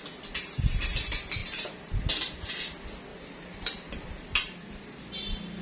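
Spoons and forks clinking and scraping on ceramic plates as rice is served, in scattered sharp clinks with a few dull knocks against the table; one clink rings briefly near the end.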